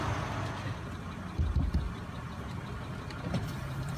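SUV engine idling with a steady low hum, and a couple of dull low thumps about one and a half seconds in.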